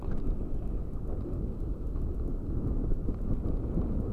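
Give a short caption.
Wind buffeting a helmet-mounted camera's microphone together with the rattle and tyre rumble of a mountain bike riding fast down a rough dirt trail: a loud, jittery low rumble with scattered small clicks.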